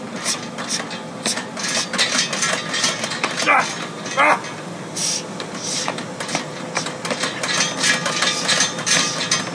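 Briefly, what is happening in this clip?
Chains and weight plates of a loaded strongman yoke clanking and rattling in quick, irregular knocks as it is carried step by step.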